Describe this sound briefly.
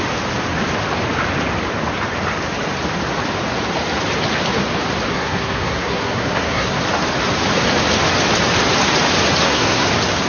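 Steady rain hiss, rain falling on surfaces, that swells and fades in slow waves.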